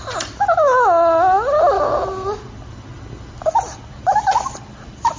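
Yorkshire terrier puppy whining: one long whine about half a second in that dips and then rises in pitch, followed by three short whimpers near the end.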